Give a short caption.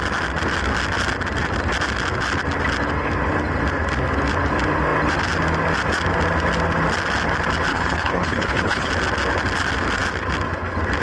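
Classic Mini's A-series four-cylinder engine running hard under racing, heard from inside the stripped-out cabin.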